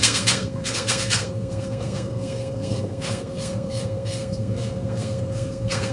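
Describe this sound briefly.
Paintbrush bristles dragging thick paint across a large canvas in scattered bursts of scrubbing strokes.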